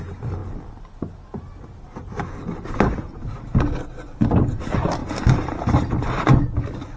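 Cardboard shipping box being cut open along its packing tape with a knife, then its flaps pulled back: irregular scrapes, rustles and sharp knocks of cardboard being handled, the loudest knocks coming about three, five and a half and six and a half seconds in.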